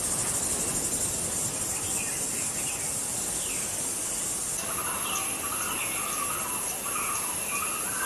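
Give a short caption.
Tropical forest ambience: a steady high drone of insects.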